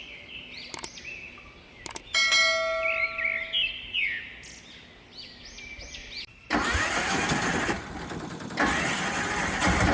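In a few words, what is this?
engine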